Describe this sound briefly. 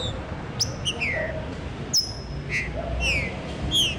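Green-winged saltator (trinca-ferro) singing: a fast run of short, clear whistled notes, most sliding down in pitch, with a few sharp clicks, over a low background rumble.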